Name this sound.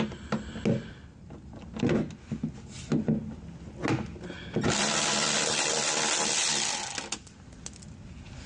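power drill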